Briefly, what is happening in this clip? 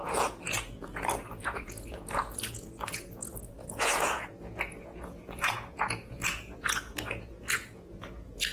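Close-miked chewing and lip-smacking of a mouthful of rice and fish curry, a dense run of sharp wet clicks and smacks, with fingers squishing and pulling at the curried fish on the plate.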